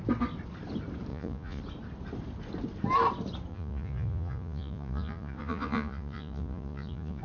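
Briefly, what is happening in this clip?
Ducks quacking on and off, with several louder goose honks standing out, over a steady low drone of city noise.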